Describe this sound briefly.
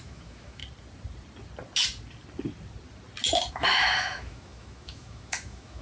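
A person drinking from a bottle of Ramune soda.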